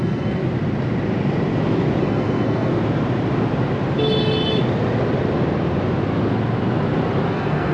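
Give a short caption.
Dense motorbike and scooter traffic.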